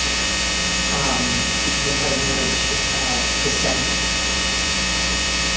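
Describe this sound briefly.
Steady electrical mains hum and buzz in the sound system, with a woman's voice faint beneath it.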